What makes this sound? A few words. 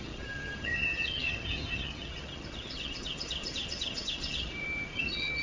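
songbird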